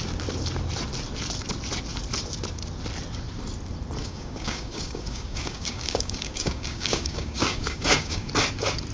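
Sneakers tapping and scuffing on concrete in quick, irregular dance steps, the taps coming thicker in the second half, over a steady background rumble.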